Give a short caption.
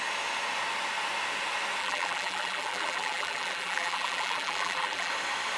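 Electric heat gun running steadily, its fan and hot-air stream making an even rushing noise.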